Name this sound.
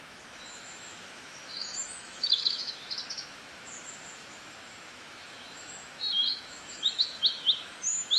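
bird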